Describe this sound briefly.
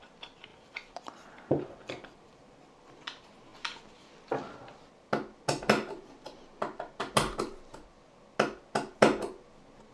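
Small plastic and metal parts handled and fitted: a small cooling fan set onto an LED headlight projector's finned heatsink and screwed down with a screwdriver.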